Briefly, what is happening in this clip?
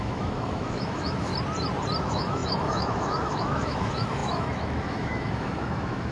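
Steady vehicle and road rumble.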